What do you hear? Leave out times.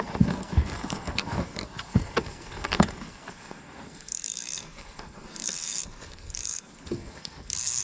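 Sharp knocks and clicks of fishing gear being handled against a plastic kayak hull.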